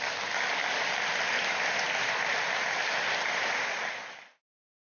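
Audience applauding, a steady even clapping that fades out quickly about four and a half seconds in.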